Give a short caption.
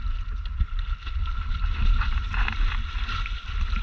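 Dogs swimming and splashing through lake water near the bank, with irregular sloshes and splashes. Wind rumbles on the microphone throughout.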